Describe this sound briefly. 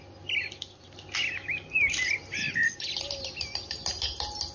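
Small birds chirping and twittering throughout.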